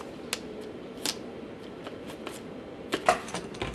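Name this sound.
paper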